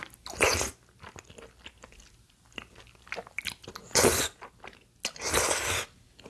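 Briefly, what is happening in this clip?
A person eating close to the microphone: chewing and biting food, with a steady run of short crunches and mouth clicks and a few louder, longer bites.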